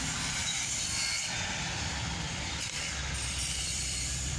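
Steady engine and road noise of a vehicle moving along a street, a rushing hiss over a low hum that strengthens a little near the end.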